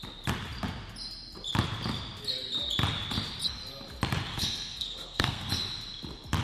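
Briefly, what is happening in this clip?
Basketballs being dribbled on a hardwood gym floor.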